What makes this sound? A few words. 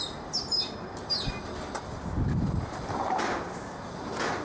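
bird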